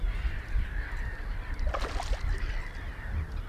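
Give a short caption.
Birds singing in a dense, continuous chorus of short chirps, with a few louder single calls, over a low rumble.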